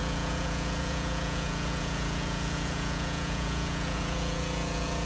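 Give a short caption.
Pressure washer running steadily: an engine's constant drone under the hiss of the water jet spraying a rusty metal pole.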